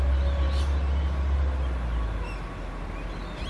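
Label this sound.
track machine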